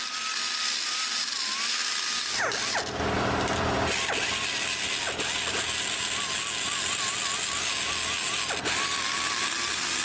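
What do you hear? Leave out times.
Die grinder whining at high speed as a carbide burr cuts and blends the aluminum around the exhaust valve guide in a KMJ 345cc big-block Chevy cylinder head.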